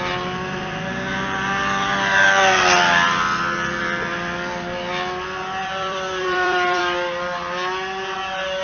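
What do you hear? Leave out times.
Control-line model airplane (Brodak Tanager) engine buzzing with its propeller as the plane flies circles on its lines.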